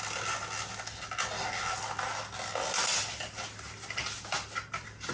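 Cardboard four-pack box of beer cans being opened by hand: scraping and rustling of the cardboard, with a louder tear about halfway through and a few light knocks.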